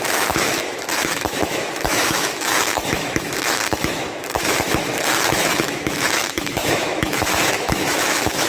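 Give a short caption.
Aerial fireworks launching and bursting in rapid, unbroken succession, with dense crackling from crackle stars between the louder bangs.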